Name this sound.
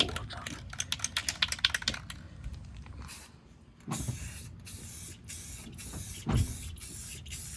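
spray can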